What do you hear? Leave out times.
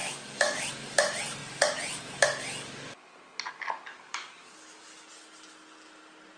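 Plastic and metal parts of a homemade PVC-pipe hand pump being worked together by hand.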